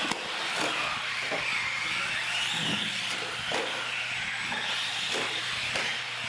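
Radio-controlled UTV driving on a concrete floor: the motor whines, its pitch rising and falling with the throttle, over tyre hiss and a few light knocks.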